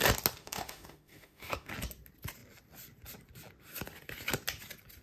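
Foil Pokémon booster pack wrapper crinkling as it is pulled open at the start, then the trading cards sliding out and being handled: a scatter of faint, light clicks and rustles.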